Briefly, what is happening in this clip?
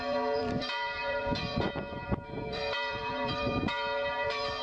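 Church bells pealing: several bells struck over and over, their tones ringing on and overlapping.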